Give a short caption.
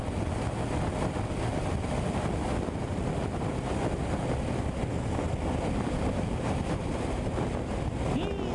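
Wind rushing over the microphone on a Yamaha MT-07 at highway speed, with the bike's parallel-twin engine running underneath as it slows.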